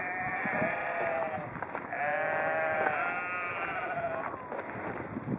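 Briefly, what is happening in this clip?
Sheep bleating: a few long, wavering calls, some overlapping.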